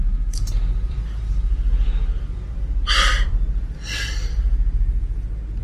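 A person breathing close to the microphone: two short breaths about two and a half and three and a half seconds in, with a faint click near the start, over a steady low hum.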